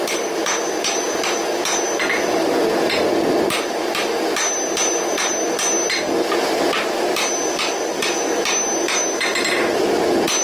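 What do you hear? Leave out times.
Hammer blows on hot steel at the anvil, forge welding the pie-cut tip of a multi-bar sword billet so the edge steel runs out to the point.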